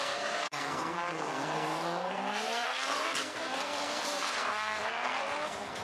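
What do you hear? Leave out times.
Drift cars sliding around the track, engines revving up and down hard over a constant tyre squeal.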